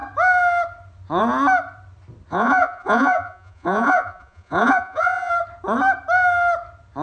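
A person mouth-calling Canada geese, hand cupped over the mouth: a fast run of about a dozen goose honks, some in quick pairs, each breaking from a low note up to a higher held note.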